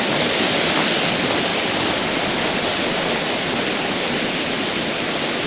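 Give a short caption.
A light breeze blowing through the treetops: a steady, even hiss of rustling leaves.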